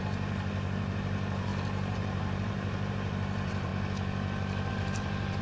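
A steady low mechanical hum with a fast, even flutter, running at a constant level. A woman's voice begins just before the end.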